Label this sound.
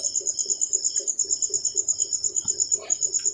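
chirping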